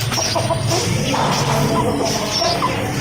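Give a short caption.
A flock of Aseel chickens clucking, with many short calls from several birds scattered throughout.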